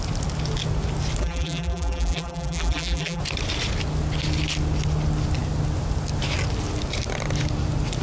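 Scattered small clicks and crackles as a knife cuts cooked squirrel meat away from the bone on a sheet of birch bark, mixed with the crackle of the wood fire beside it.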